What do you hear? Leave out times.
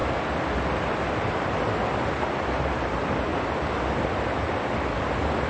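Shallow mountain stream running over rocks: a steady, even rush of water that does not change.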